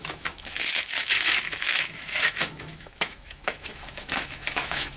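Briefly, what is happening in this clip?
Foam edge strips being peeled and pulled off the edge of cured self-leveling underlayment.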